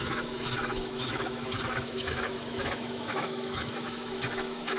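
Chef's knife slicing rolled basil leaves into thin ribbons (chiffonade), the blade knocking on the cutting board about twice a second, over a steady low hum.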